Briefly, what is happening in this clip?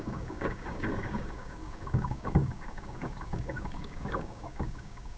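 Kayak paddling: a double-bladed paddle dipping and splashing in the water stroke after stroke, over a steady wash of water against the hull.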